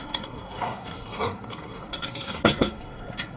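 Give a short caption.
Eating utensils, a spoon and chopsticks, clicking and clinking against bowls and earthenware pots in a scatter of small taps.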